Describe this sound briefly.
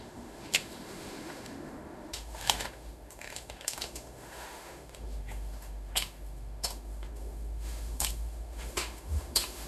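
Close-up chewing of a packaged chicken-breast snack, with scattered small clicks and crinkles from its plastic wrapper.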